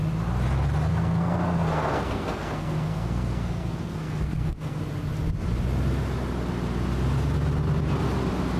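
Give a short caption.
Jeep Grand Cherokee WJ engine under load while crawling off-road.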